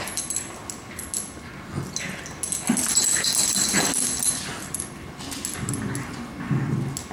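Two dachshunds tugging at a plush toy between them, making low growls and whines. There is a louder, high-pitched stretch about two and a half to four seconds in, and small clicks and rattles throughout.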